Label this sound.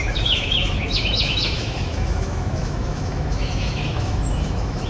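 parrot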